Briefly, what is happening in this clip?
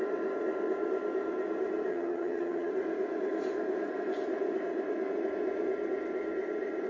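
Large-scale Aristocraft model train running past: the locomotives' motors and gearing whine and hum steadily as the wheels roll on the track.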